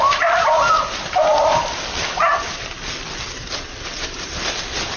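Beagles yelping excitedly: a few short pitched calls in the first two and a half seconds, then quieter.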